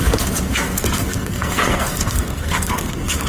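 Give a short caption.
Plastic packaging film and bags crinkling and rustling as they are pulled off, with scattered taps and knocks from the pegboard panels and their cardboard box being handled.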